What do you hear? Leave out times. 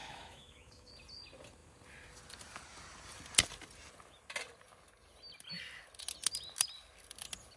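Scattered sharp clicks and knocks with soft rustles in between: camp gear being handled while a small battery-fan turbo camp stove is set up for tea.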